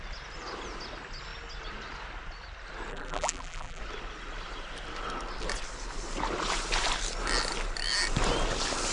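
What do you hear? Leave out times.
Rustling and soft steps through long wet grass on a boggy riverbank, with the odd faint bird chirp.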